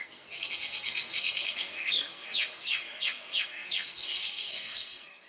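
Songbird singing: a fast trill, then a run of sharp descending notes about three a second, then warbling.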